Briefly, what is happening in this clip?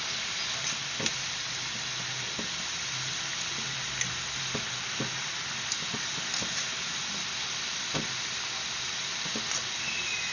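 Biscuit dough deep-frying in hot oil: a steady sizzle with scattered sharp pops and crackles from the bubbling oil.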